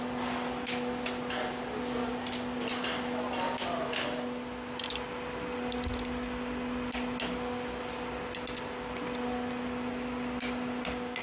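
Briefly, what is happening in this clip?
Hand tools clicking and tapping against a metal engine: irregular sharp metallic clicks, about a dozen, over a steady low hum.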